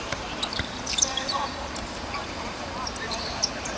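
A football kicked on a hard-surface pitch: a few dull thuds, the strongest about a second in, over a steady low rumble. Players shout briefly in between.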